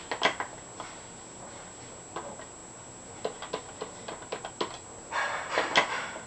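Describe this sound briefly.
Irregular plastic clicks and taps of a desk telephone being handled: the handset lifted and keypad buttons pressed to send commands to a home-built touch-tone decoder.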